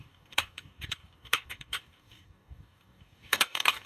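A toy Nerf foam-dart blaster being primed and fired, a string of sharp plastic clicks every third to half second, then a quick, dense clatter near the end.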